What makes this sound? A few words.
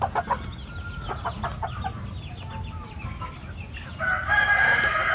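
rooster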